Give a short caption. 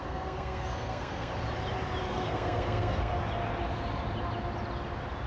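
Class 185 electric locomotive hauling a container freight train on its approach, a steady low rumble that grows a little louder.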